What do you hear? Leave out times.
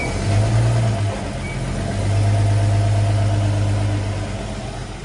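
1954 Chevrolet pickup's straight-six engine running at idle just after its first start following repairs, its speed dipping and rising a little.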